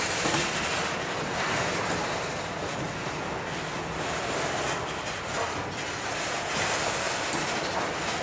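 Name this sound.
freight train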